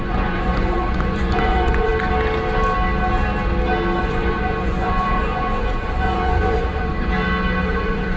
cologne, main station, vorplatz, mittagsglocken
soundmap nrw - social ambiences and topographic field recordings